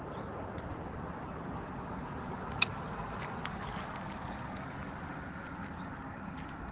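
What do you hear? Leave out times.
Steady low outdoor background rumble.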